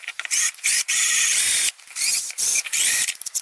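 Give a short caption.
Stanley knife blade shaving and scraping a small wooden lure body.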